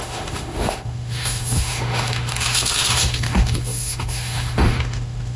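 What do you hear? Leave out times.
Rustling and handling: a spiral-bound notebook drawn from a denim tote bag and turned over in the hand.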